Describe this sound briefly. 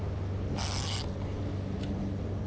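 Outboard engines running steadily as the boat trolls under way, a constant low hum.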